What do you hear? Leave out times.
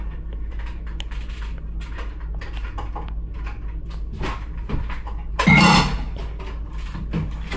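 Scattered knocks and clinks of dishes and utensils being handled at a kitchen sink.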